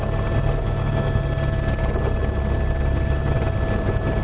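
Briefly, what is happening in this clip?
Helicopter running steadily: a heavy low rumble with several steady whining tones over it.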